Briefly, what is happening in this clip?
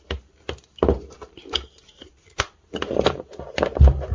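Handling sounds of a small travel electric kettle as its control buttons are pressed to set the temperature.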